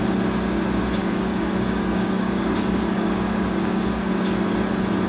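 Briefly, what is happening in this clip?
Steady low electrical hum.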